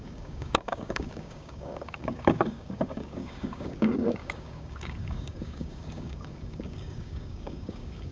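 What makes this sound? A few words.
fishing gear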